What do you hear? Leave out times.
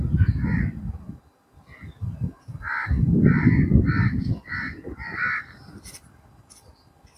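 A crow cawing.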